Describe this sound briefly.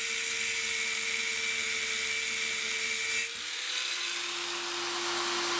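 Small angle grinder spinning up and running steadily as it cuts off a protractor's riveted pin.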